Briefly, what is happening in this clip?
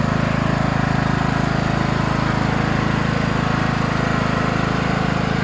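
Riding lawn mower's engine running steadily at an even pitch as the mower is driven across grass.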